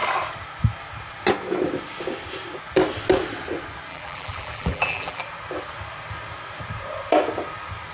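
Tea-making things handled on a kitchen counter: a short rattle at the start, then scattered sharp knocks and clinks of metal, glass and crockery, the loudest two close together about two and a half seconds in, with a brief ringing clink a little past halfway.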